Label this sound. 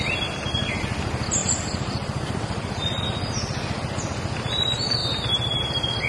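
bird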